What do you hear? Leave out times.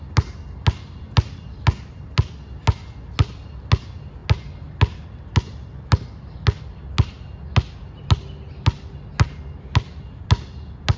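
A basketball dribbled hard on a concrete court.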